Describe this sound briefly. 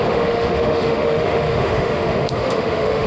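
Bicycle riding on asphalt: a steady rush of wind and tyre noise, with a low hum that drifts in pitch as the speed changes and a couple of sharp clicks.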